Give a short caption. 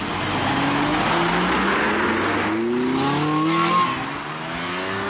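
A car doing donuts.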